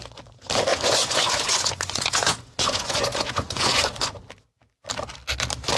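Clear plastic sleeves and paper packets being leafed through by hand, crinkling and rustling in quick, irregular bursts. The sound drops out completely for a moment just before five seconds in.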